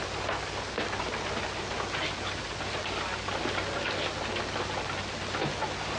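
Steady hiss with irregular clicks and a few sharper knocks, two of them half a second apart near the start, over a low steady hum.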